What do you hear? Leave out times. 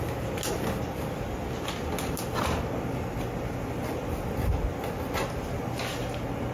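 Pencil sketching on a stretched canvas: a scattering of faint, irregular light ticks and scratches over steady room hiss.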